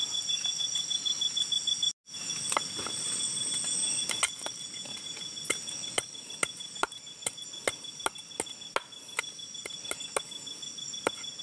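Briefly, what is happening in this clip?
Night insects chirring steadily, a fast pulsing high trill.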